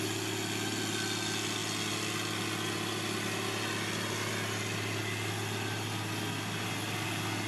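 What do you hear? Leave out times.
Diesel engine of a Dresser motor grader running steadily as the grader works the dirt, with a constant low hum.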